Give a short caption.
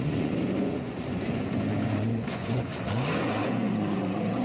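Ultra4 race Jeep's engine revving under hard throttle as it splashes through a shallow creek, the pitch climbing and dropping several times as the driver works the throttle.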